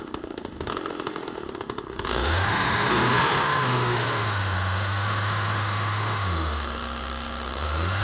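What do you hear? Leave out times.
McCulloch Pro Mac 700 two-stroke chainsaw being started: three short bursts before the engine catches and keeps running.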